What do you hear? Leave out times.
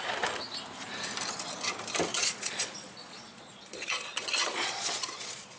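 Steel pry bar levering inside a 2014 Ford Focus front brake caliper, pressing the piston fully back to make room for thicker new pads. Irregular metal scraping.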